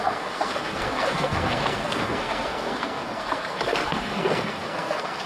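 Shallow river rapids rushing and splashing around a canoe as it runs through them, with a few light knocks scattered through the steady water noise.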